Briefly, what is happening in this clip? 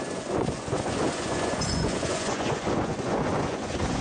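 Helicopter rotor and engine drone, steady.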